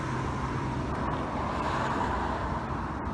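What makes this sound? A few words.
engine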